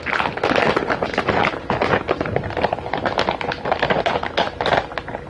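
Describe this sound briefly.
Plastic packaging and paper crinkling with many small, irregular clicks and taps as an HDMI-to-VGA adapter is handled and taken out of its wrapping.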